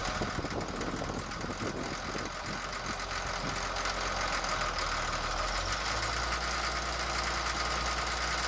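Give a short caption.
Caterpillar 3306 six-cylinder diesel of a 1979 Caterpillar 12G motor grader running steadily at idle, with a steady whine above the engine note.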